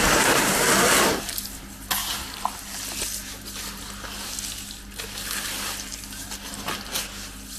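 Wet desert terrarium clay squelching as hands knead and squeeze it in a plastic tub. It is loudest for about a second and a half near the start, then goes on as softer squishes with a few small taps.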